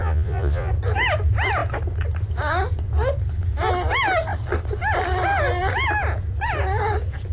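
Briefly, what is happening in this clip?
Newborn Shih Tzu puppies squeaking and whimpering while they nurse: many short, high-pitched, wavering cries that come in clusters and overlap.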